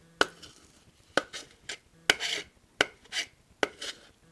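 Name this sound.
tapping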